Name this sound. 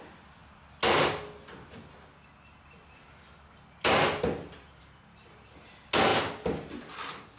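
staple gun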